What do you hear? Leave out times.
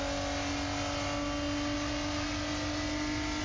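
Onboard sound of a BMW E36 Spec3 race car's engine and exhaust under racing load, loud and raspy with its muffler blown.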